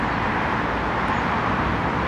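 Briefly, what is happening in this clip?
Steady din of city traffic: a constant hum of engines and tyres with a low rumble that swells now and then. A few faint, short high beeps stand out above it.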